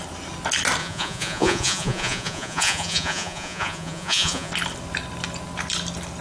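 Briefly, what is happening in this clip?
A person chewing sushi close to the microphone.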